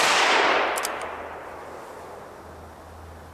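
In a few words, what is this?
revolver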